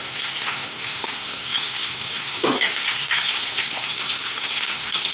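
Curry leaves, green chillies, cashews and cumin sizzling and crackling in hot ghee in a pan: a tempering for pongal. There is one short knock nearly two and a half seconds in.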